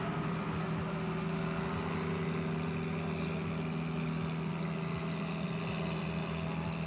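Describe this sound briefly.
Lifted mud truck's engine running hard at high, steady revs as it works through deep mud.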